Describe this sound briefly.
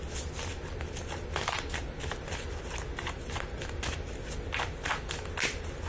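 A deck of tarot cards being shuffled by hand: faint, irregular flicks and clicks of cards slipping against each other.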